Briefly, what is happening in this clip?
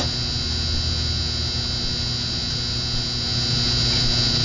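Record player switched on with a sharp click.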